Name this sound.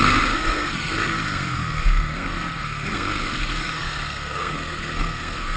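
dirt bike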